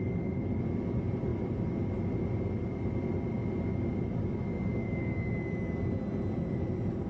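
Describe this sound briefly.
Steady drone of a turboprop airliner heard from inside the cabin during descent.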